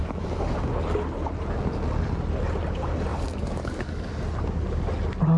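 Steady wind buffeting the microphone over the wash of sea surf against the tetrapods, a constant rushing noise with a low rumble beneath it.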